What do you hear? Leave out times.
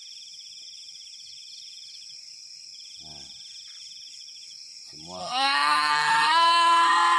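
Night insects trill steadily and faintly.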